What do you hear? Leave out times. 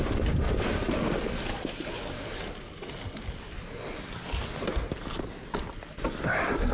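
Commencal mountain bike rolling down a dirt singletrack.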